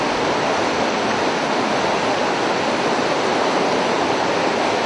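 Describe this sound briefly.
Rushing creek water, a steady, even wash of sound with no rise or fall.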